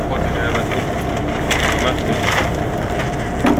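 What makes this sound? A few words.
boat engine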